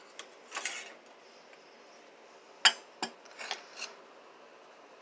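Metal kitchen utensils clinking and knocking as they are handled and set down on a table: a few separate sharp clicks, the loudest about two and a half seconds in.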